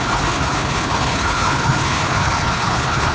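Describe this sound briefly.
Three-head wide belt sander running.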